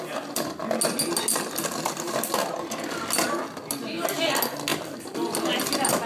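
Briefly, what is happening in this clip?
Flame Byxis and Basalt Horogium metal Beyblade spinning tops battling in a plastic stadium.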